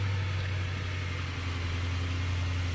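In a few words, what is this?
car engine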